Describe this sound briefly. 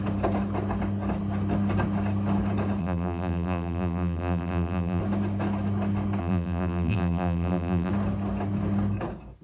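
Midea front-loading washing machine tumbling its wet load.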